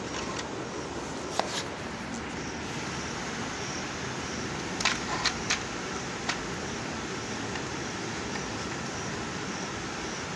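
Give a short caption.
Scattered plastic clicks and taps from handling a disassembled toy RC car's shell, wiring and gearbox, over a steady background hum.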